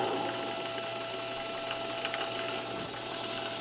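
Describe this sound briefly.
Gas-fired live steam model locomotive hissing steadily as its throttle is eased open to warm up the cylinders, steam and burner hiss together.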